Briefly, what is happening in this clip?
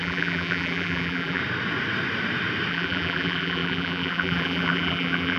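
Twin-engine jet airliner's turbofan engines running at taxi power: a steady whine over a broad roar as the plane taxis and turns.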